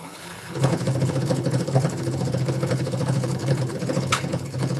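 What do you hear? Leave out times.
Light clicks of handling on an opened CNY portable embroidery machine.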